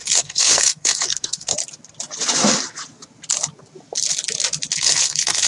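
Foil wrapper of a trading card pack crinkling in short bursts as it is handled, then crinkling steadily over the last couple of seconds as it is torn open.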